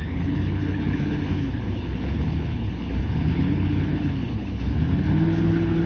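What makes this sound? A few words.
wheel loader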